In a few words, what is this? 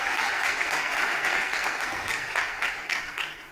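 applause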